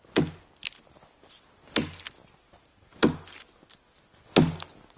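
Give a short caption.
Forged 'Burunduk' felling axe on a 75 cm handle chopping into the trunk of a dry standing fir.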